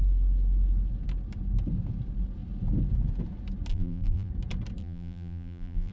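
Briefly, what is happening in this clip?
Road traffic.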